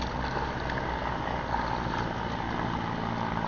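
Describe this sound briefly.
Steady low mechanical hum.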